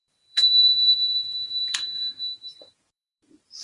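Small meditation bell struck twice, about a second and a half apart, each strike ringing with one clear high tone that fades away within a second or so: the signal ending a period of silent meditation.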